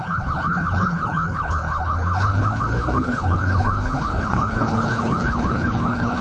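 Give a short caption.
Police motorcycle siren in fast yelp mode.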